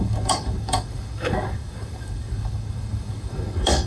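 A few faint, scattered clicks and taps of a small-engine carburetor and its spring throttle linkage being handled and seated on the engine, the sharpest click a little before the end, over a low steady hum.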